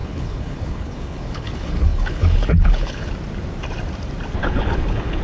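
Water sloshing and splashing as a fishing landing net is swept through lake water, with one sudden louder sound near the middle and scattered small clicks.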